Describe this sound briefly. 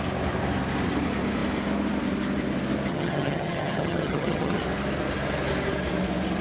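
Old Chevy 2-ton tow truck's engine idling with a steady low hum; the owner says it still needs to be made to run smoother.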